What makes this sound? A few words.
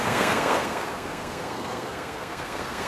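ocean waves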